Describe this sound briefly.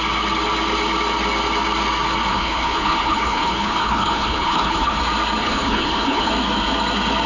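Emco Unimat SL mini lathe, converted to CNC, running steadily as its cutting tool turns down the face of a spinning metal workpiece: an even machine noise with several held tones.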